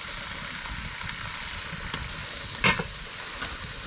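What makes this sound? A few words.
enamelware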